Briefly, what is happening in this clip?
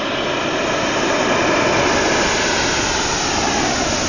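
Panavia Tornado's Rolls-Royce RB199 jet engines growing louder as the aircraft comes in low toward the camera.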